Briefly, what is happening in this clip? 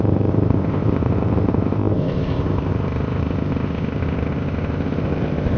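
Suzuki Intruder V-twin cruiser with a Vance & Hines exhaust accelerating up through the gears.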